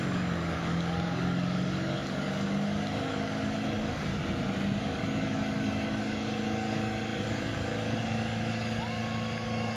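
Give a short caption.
Ford F-series pickup doing a burnout.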